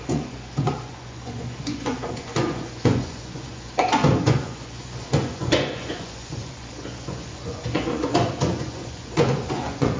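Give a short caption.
Battered lobster deep-frying in a pot of hot oil, a steady sizzle, with irregular bursts of rustling and handling noise from a plastic bag of coating through the first three quarters or so.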